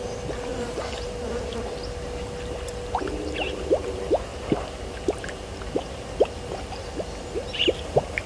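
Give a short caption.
Outdoor bush ambience.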